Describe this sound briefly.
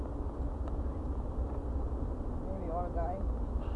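Car cabin road and engine noise while driving at moderate speed.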